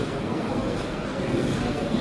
Кировоградская ул., влад, Москва, Россия - Buying vegetables at a farmers market
Buying vegetables at a farmers' market near the Prazhskaya metro station, Moscow. Other customers and sellers can also be heard as well as carts carrying goods.
Центральный федеральный округ, Россия, March 2020